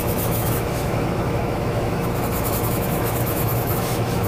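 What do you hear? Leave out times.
Pencil scratching on paper in rapid, repeated shading strokes, over a faint steady low hum.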